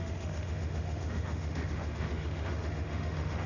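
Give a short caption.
1997 Ford F-250 pickup's engine running as the truck is driven off and brought back.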